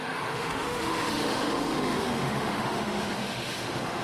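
Several stock car engines running hard as a pack of cars races through the turn of a short oval, a steady, loud engine din with the pitch rising and falling.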